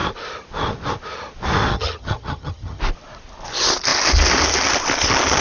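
Close-miked slurping and chewing of ramen noodles, in short bouts, with a longer, louder slurp starting a little after three and a half seconds in.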